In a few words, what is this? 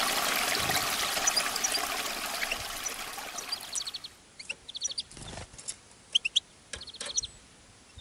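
rushing water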